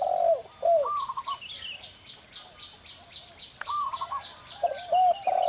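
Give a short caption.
Doves cooing: a zebra dove's long, rapid runs of staccato cooing notes, alternating with groups of three or four lower, bouncing coos from a spotted dove. Smaller birds chirp faintly above them.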